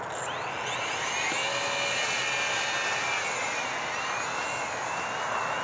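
Small foam RC flying wing's motor and propeller whining as the plane is hand-launched. There is a brief bump about half a second in. The pitch rises over the next second or so as the motor spools up, then holds a steady whine that wavers slightly in pitch as the plane flies.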